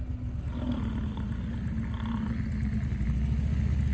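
A rutting bull American bison roaring: one long, deep, rumbling bellow, a challenge display of the rut.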